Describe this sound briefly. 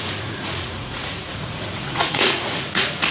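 Plastic courier mailer bag crinkling and rustling as it is handled, in irregular bursts with a few sharper crackles.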